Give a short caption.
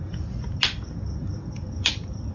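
Two sharp clicks.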